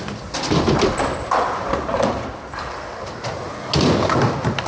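Skateboards knocking and slapping on wooden ramps and the floor, a few sharp hits echoing in a large hall, the loudest about four seconds in.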